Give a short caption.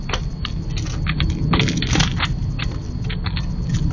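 Irregular sharp clicks and taps of northern cardinals cracking seeds and pecking in a cardboard box feeder, over a steady low rumble.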